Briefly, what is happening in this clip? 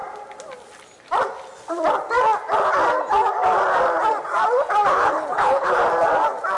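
A pack of bear hounds baying and howling over one another without pause at a black bear treed above them.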